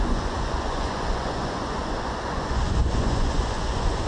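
Shallow ocean surf washing steadily over a flat sand beach, with wind rumbling on the microphone.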